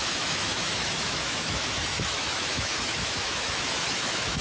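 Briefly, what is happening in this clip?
Heavy tropical-storm rain and wind.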